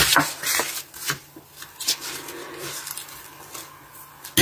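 Cardstock cards handled on a craft table: sharp taps and paper rustles as a card is lifted and moved about, with a louder cluster of taps near the end.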